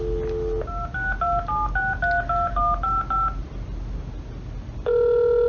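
Telephone handset placing a call: a dial tone for about the first second, then ten quick touch-tone key beeps as the number is dialled, a pause, and the ringback tone starting about five seconds in as the line rings.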